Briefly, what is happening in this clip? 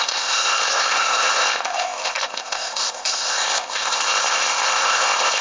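Abrasive sponge rubbed by hand over the wet clear coat of a carbon fiber fender: a scratchy rubbing in repeated strokes.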